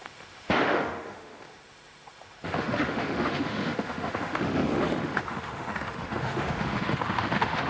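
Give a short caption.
Gunshots in a horseback chase.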